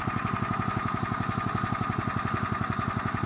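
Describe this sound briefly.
1963 Bolens Husky 600 lawn tractor's Briggs & Stratton engine running steadily.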